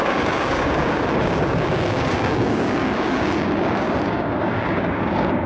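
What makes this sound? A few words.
jet aircraft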